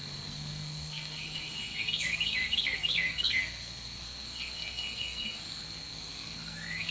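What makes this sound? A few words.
bird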